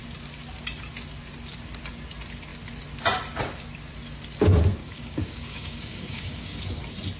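Pan of rice and brinjal sizzling faintly on the stove over a steady low hum, with a few light clicks and one dull thump about four seconds in.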